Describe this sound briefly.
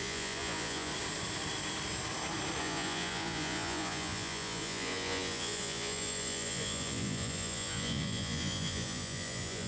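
Electric motors and propellers of a large eight-rotor octocopter running with a steady high whine as it lifts off.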